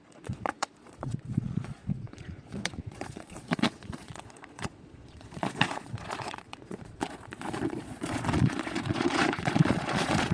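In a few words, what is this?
plastic bottle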